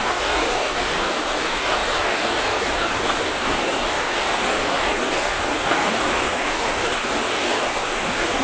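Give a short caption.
Shallow creek flowing over riffles: a steady, even rush of running water.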